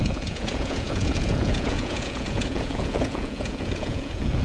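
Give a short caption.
Mountain bike being ridden over rough ground: continuous rattling and knocking of the bike over bumps and rocks, over a heavy low rumble.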